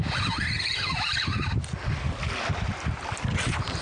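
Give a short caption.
Wind rumbling on the microphone and waves slapping against a small boat's hull, with a spinning reel being wound as a small zander is reeled in.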